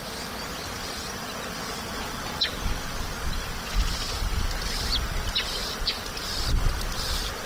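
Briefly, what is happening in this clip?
Outdoor wildlife-camera ambience.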